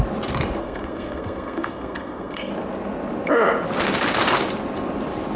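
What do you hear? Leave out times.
Irregular clicks, knocks and rustling as wet macaws climb about and settle on a wooden tree perch.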